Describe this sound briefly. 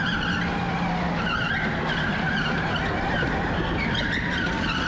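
Electric go-kart running at speed, its motor giving a steady tone over a constant rush of noise.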